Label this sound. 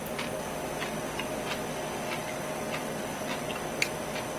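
clock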